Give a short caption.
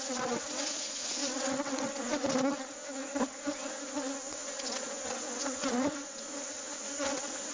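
A honeybee colony buzzing around an opened wooden hive: a steady, even hum of many bees, with brief knocks and clicks scattered through.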